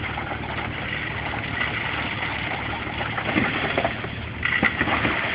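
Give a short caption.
Crushed stone sliding and rattling out of a truck bed as a worker drags it down with a shovel.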